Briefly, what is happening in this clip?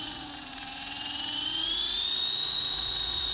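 RC model Hughes 300 helicopter in flight, heard from on board.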